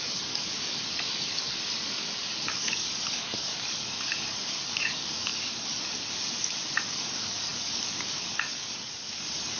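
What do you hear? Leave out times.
Plastic spoon stirring sticky clear slime in a plastic container.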